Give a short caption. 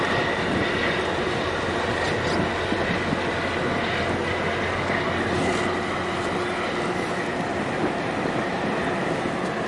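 Steady drone of ship and tug engines running over water wash, with a low hum and a faint high whine throughout.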